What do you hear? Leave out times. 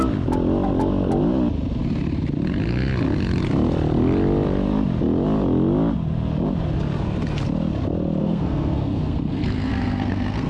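Dirt bike engine running under way, its pitch rising and falling again and again as the rider works the throttle and gears over a bumpy dirt track.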